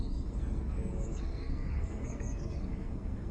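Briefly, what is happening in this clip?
Birdsong.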